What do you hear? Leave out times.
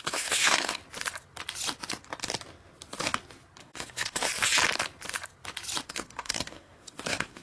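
Wrapper of an Epoch J.League trading-card pack being torn open and crinkled by hand.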